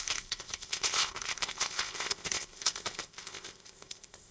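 Foil trading-card booster pack wrapper crinkling and crackling as it is handled and the cards are pulled out, fading out about three and a half seconds in.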